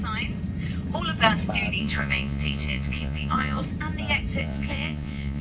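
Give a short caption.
Speech over the steady low hum of an airliner's cabin while the aircraft taxis after landing.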